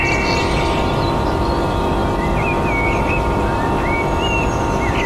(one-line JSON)
{"title": "Wellington Sq., Oxford, UK - early birds, ventilation, night", "date": "2014-03-13 03:45:00", "description": "for some reason, blackbirds started to sing deep at a cold and foggy night.\nAfter a minute, a ventilation from an opposite basement started to hum.\n(Sony PCM D50)", "latitude": "51.76", "longitude": "-1.26", "altitude": "65", "timezone": "Europe/London"}